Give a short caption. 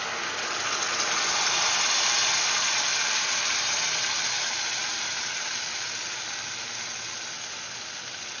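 Sizzling of boiled, ground tomato-cashew paste poured into hot ghee and fried onions in a kadai.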